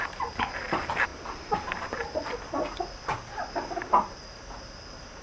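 Broody hens giving a string of short, soft clucks that die away about three and a half seconds in, over a steady chirring of crickets.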